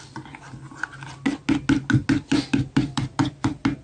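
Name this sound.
spoon stirring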